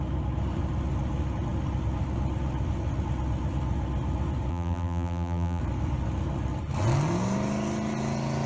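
Drag race car engines idling with a loud, dense rumble at the starting line. About six and a half seconds in, one engine revs up quickly and holds steady at high revs, ready to launch.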